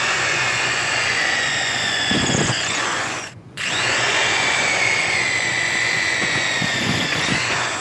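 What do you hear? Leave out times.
Electric hand drill boring a hole into a wooden slingshot-rifle stock, its motor whine wavering in pitch as it works through the wood. It runs in several stretches.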